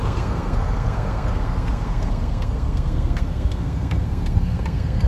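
Car driving, heard from inside the cabin: a steady low road and engine rumble, with faint, even ticks about every two-thirds of a second.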